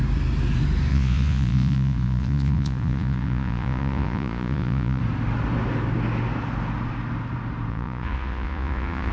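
Engine running steadily with a low, even drone; its note changes about eight seconds in. A few faint clicks come from small connectors and wire being handled.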